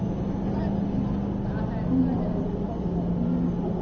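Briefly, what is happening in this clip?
Steady low hum of an ODEG double-deck electric train standing at a station platform, over station background noise with faint distant voices.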